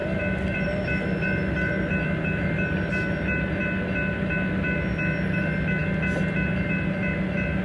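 Railroad crossing warning bell ringing rapidly and steadily while the crossing gates come down, over a steady low hum.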